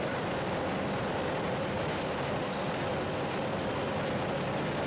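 Alco WDM3A diesel locomotive running at speed, heard inside its cab: the steady drone of the 16-cylinder ALCO 251 engine mixed with the rattle of the running gear, with a faint steady whine over it.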